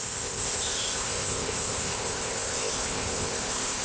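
Steady buzzing of a honeybee swarm moving into a hive.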